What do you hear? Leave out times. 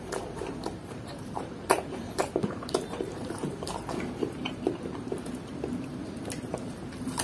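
A person biting and chewing crispy fried chicken and pulling the coated meat apart by hand.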